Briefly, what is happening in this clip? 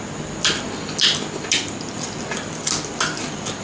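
Close-up eating sounds.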